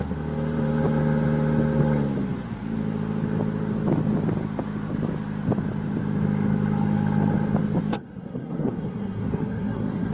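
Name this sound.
car exhaust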